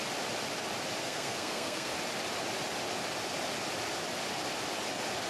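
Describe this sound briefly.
River water rushing steadily over shallow rapids.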